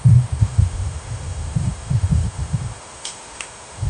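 Irregular low thumps and bumps of handling noise on the table and microphone stands, followed by two short sharp clicks near the end.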